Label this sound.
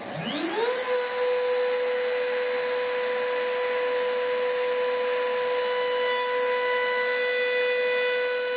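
router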